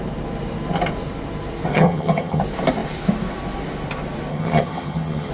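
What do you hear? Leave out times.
Sparse, sharp clicks and ticks at uneven intervals, about half a dozen.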